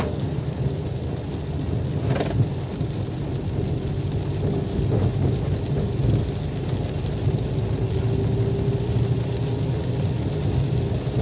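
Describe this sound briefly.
A car driving on wet roads in the rain, heard from inside the cabin: a steady engine and tyre rumble, with rain on the car.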